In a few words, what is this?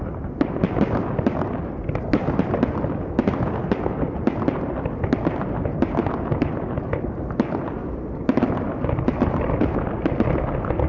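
fireworks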